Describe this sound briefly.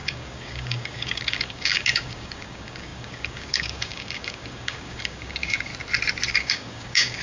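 Hard plastic parts of a Combiner Wars Megatron figure and its DX9 add-on pieces clicking, scraping and knocking together as they are handled and fitted. The clicks come irregularly, with quiet gaps between them.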